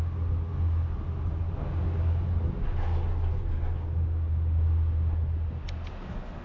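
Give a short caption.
Steady low rumble heard inside a moving Disney Skyliner gondola cabin as it rides along its cable.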